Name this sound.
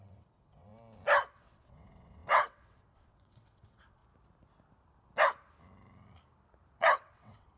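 dog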